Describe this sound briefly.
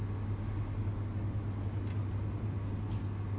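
Steady low hum of supermarket refrigeration machinery, with a few faint clicks.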